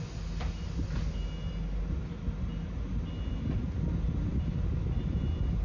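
Cabin sound of a Sunwin SWB6127EV electric bus running: a steady low rumble with a faint hum, growing slightly louder, and short high-pitched beeps that come and go.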